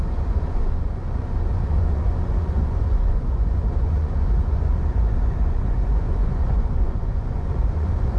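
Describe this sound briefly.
Car driving on city streets: a steady low engine and road rumble with tyre noise.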